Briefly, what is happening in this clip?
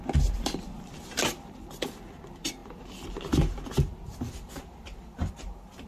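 Rigid cardboard box set being handled: a lid sliding off and card boxes and disc cases set down on a desk, with soft rubbing and scattered taps and thumps.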